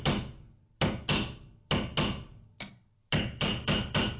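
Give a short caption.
Hammer blows on a steel punch driving a glued wooden wedge into an ash hammer handle in the head's eye.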